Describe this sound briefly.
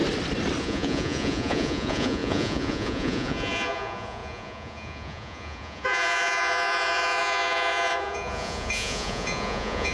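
Passenger train cars rolling past with wheel clatter.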